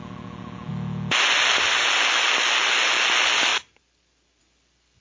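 Audio from an RTL-SDR radio scanner: a steady, rhythmic tone-like buzz, then a brief louder low buzz, then about two and a half seconds of loud radio static that cuts off abruptly, leaving near silence.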